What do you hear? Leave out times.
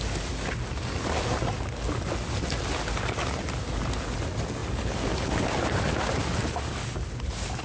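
Plastic trash bags and air-pillow packing film rustling and crinkling in irregular bursts as hands rummage through a dumpster.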